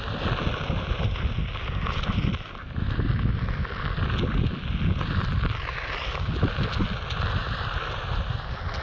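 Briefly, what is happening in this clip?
Gusty wind buffeting the microphone of a rider on a moving Onewheel Pint electric board, over a steady rushing of the board's tyre rolling along a dirt trail.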